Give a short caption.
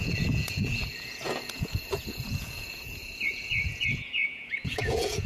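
Crickets trilling steadily in a high, continuous chirr.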